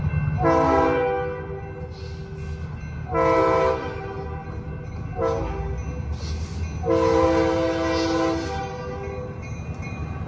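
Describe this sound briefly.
Finger Lakes Railway diesel locomotives approaching a grade crossing, sounding the horn in the crossing pattern.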